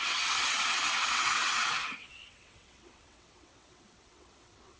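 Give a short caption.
A long draw on an e-cigarette dripping atomizer fired by a Reuleaux DNA 200 mod set at 100 watts with Clapton coils.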